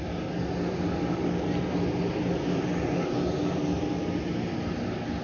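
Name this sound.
machine hum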